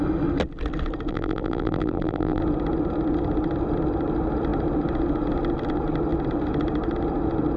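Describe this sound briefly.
Bicycle in motion heard on a GoPro's microphone: a loud, steady rush of wind and tyre noise with a low hum.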